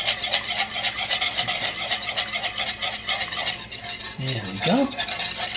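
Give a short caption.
Wire whisk beating a thin liquid dressing in a ceramic bowl: rapid, regular strokes of wire swishing through the liquid and ticking against the bowl.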